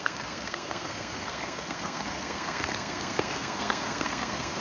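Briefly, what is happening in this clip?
Steady heavy rain falling together with fast-flowing floodwater rushing over a flooded dirt track, with scattered drops striking close by.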